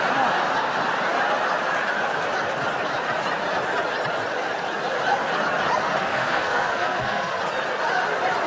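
Theatre audience laughing at length, a steady sustained wave of laughter with no break.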